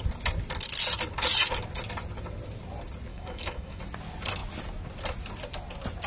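Hand socket ratchet clicking as lug nuts are tightened onto a wheel hub, with small metal clinks. A fast, loud run of clicks comes about half a second in, then scattered single clicks.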